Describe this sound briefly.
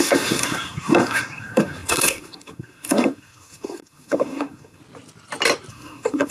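Irregular sharp clicks and knocks of wooden cabinet parts being fitted together.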